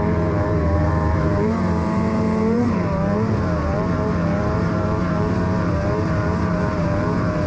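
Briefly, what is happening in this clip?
Snowmobile engine running hard at high revs, its pitch holding high and wavering up and down a few times as the throttle is worked while the sled skims across water.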